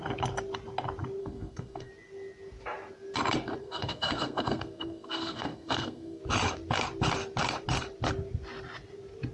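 Metal parts of a Vestel meat grinder's head being fitted by hand: the perforated steel cutting plate clinks into the aluminium head, then the ring nut is screwed on. This gives scattered metallic clicks at first, then a quick run of clicks and scrapes from about a third of the way in until near the end, over a faint steady hum.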